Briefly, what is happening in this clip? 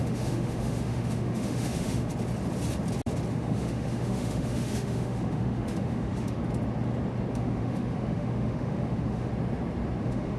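Cabin noise inside a 700 series Shinkansen: a steady rumble with a low hum, broken by a few faint clicks.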